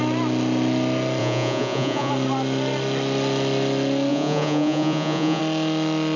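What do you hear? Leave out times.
Portable fire pump's engine running hard and steady as it drives water through the charged hoses to the nozzles.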